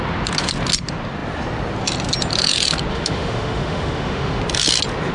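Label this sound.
carabiner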